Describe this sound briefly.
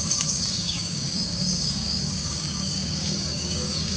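A steady, shrill chorus of insects, pulsing in places, with scattered short bird chirps.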